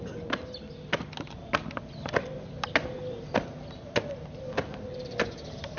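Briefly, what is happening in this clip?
Marching footsteps.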